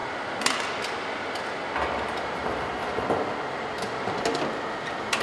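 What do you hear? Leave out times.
Lid being fitted onto a metal open-head drum and its lever-lock clamp ring closed: a series of sharp metal clicks and knocks.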